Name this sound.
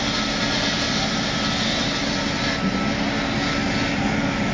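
saw machine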